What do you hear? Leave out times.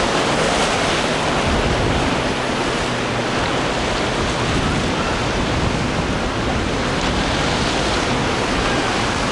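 Waves breaking and surf rushing, a steady wash of noise, with wind buffeting the microphone.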